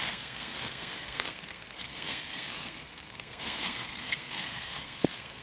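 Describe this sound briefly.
Water splashing and sloshing in a plastic bowl as tomatoes are rinsed by hand, with a plastic bag crinkling.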